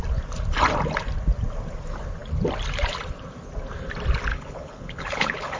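Water sloshing and splashing against the side of a wooden country boat as a swimmer moves beside it, in a few short splashes about two seconds apart.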